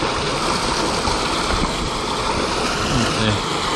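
Water rushing steadily out of a corrugated metal culvert pipe into a river.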